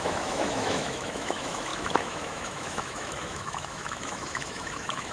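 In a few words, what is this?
running water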